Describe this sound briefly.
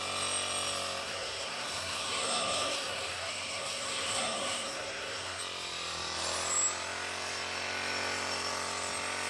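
Brush cutter's small engine running steadily while mowing tall para grass, its pitch wavering slightly.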